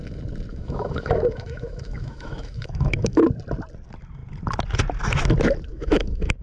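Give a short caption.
Underwater sound through a camera in its housing: a loud low rumble of water with gurgling and bubbling, broken by many sharp clicks and knocks.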